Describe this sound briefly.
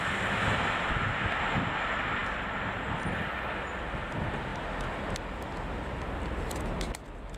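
A Class 43 HST power car and train running through at speed: a loud rush of wheel and engine noise with a whine that falls in pitch as it passes, and wind on the microphone.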